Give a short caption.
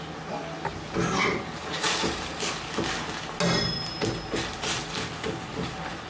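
Wooden spatula stirring and scraping minced meat around a stainless steel frying pan, with frequent irregular knocks against the pan, over a light sizzle of the meat frying.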